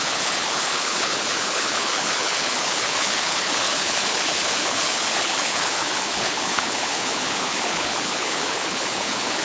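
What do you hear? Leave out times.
Waterfall cascading over rock slabs: a loud, steady rush of falling water.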